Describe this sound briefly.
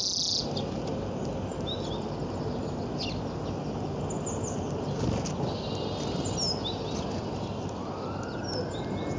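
Small songbirds chirping and twittering in scattered short, high calls.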